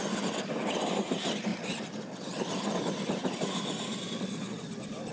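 Two radio-controlled monster trucks racing over a dirt track: a rough, steady running noise of their motors and big tyres churning the dirt, with a high motor whine rising out of it twice.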